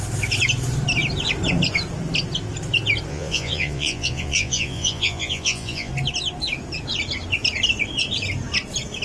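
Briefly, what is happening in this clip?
A group of young Aseel chicks peeping continuously.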